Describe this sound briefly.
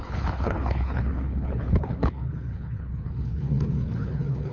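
Parked van's engine idling with a steady low rumble, broken by several sharp knocks and clicks.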